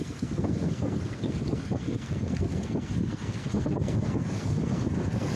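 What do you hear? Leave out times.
Wind buffeting the microphone of a moving bicycle rider: a loud, irregular low rumble.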